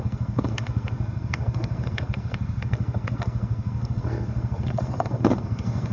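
Dual-sport motorcycle engine idling steadily with a fast, even pulse, with scattered light clicks and ticks over it.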